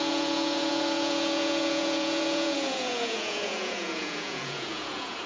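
Combination jointer-thickness planer running with no board on it, a steady motor whine with several tones. A little under three seconds in, it winds down, the whine falling steadily in pitch and fading as the motor and cutterhead coast to a stop.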